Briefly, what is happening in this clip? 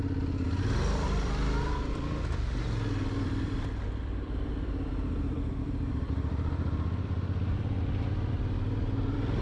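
Honda NC750X's parallel-twin engine running on the move, its pitch rising and falling with the throttle.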